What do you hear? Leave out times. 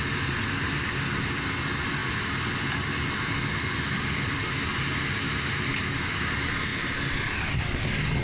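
Vacuum cleaner running steadily through a bare hose end held against a table, with a steady high whistle in the suction. A few sharp clicks are scattered through it as small items are sucked into the hose.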